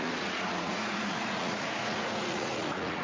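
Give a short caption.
A pack of IMCA Hobby Stock race cars running on a dirt oval, their engines close by and rising and falling in pitch as they pass, with a public-address announcer's voice underneath.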